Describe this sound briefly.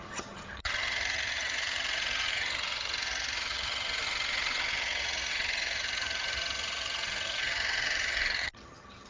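Scissors snipping through thick banded ponytails.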